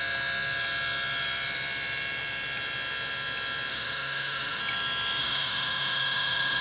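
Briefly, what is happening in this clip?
Small liquid-circulation pump running steadily, a whirring motor hum with several constant whining tones over it, pumping water and air through the tank.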